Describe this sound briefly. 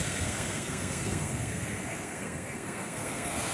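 Ocean surf breaking and washing onto a sandy beach, a steady rushing noise, with wind buffeting the microphone as a low rumble.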